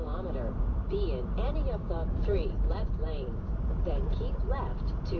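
Semi truck's steady low engine and road rumble, heard from inside the cab while driving on the highway, with a person talking over it.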